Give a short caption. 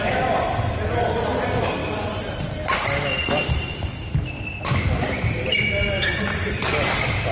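Badminton rally.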